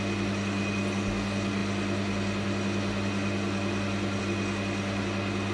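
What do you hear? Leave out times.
Geared-head metal lathe running steadily with its chuck spinning while a boring bar takes a light cut inside a brass bush.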